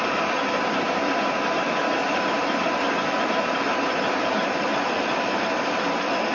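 Steady machine noise: an even running whir with a faint constant whine, unchanging throughout.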